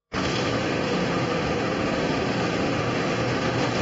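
After a third of a second of dead silence the sound cuts in as a steady room hiss with a faint steady hum, over which a tarot deck is quietly handled, cards giving a few faint soft taps as they are shuffled and laid on a cloth-covered table.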